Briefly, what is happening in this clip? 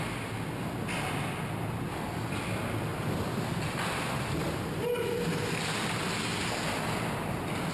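Ice hockey play in a rink: skates scraping the ice.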